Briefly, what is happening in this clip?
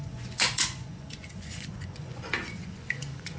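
Sharp clicks and light taps of hand tools (pruning shears and a box cutter) and a small plastic pot being picked up and set down on a hard tabletop.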